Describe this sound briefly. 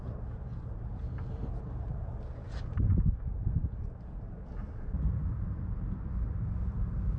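Steady low outdoor background rumble.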